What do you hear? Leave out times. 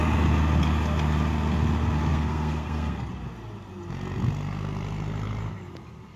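Tractor diesel engine running steadily under load while pulling a disc harrow through soil.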